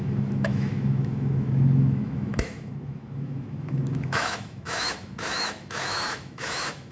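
88-volt cordless mini chainsaw's electric motor triggered in six short bursts, about two a second, each whining up and cutting off, a test run of the chain after its tension was adjusted. A single sharp click comes a couple of seconds before the bursts.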